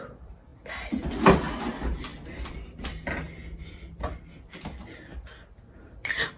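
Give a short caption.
Small clicks and knocks of makeup items and containers being handled.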